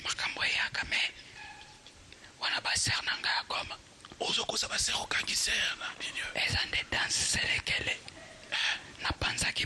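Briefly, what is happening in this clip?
Speech: a man talking into a handheld microphone in short phrases with brief pauses.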